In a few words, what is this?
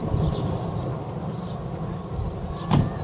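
outdoor ambience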